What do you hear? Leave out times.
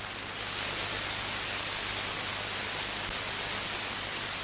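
Shortwave band noise from a FlexRadio FLEX-3000 software-defined receiver tuned between stations in the 22-metre band: a steady hiss of static with a low hum underneath.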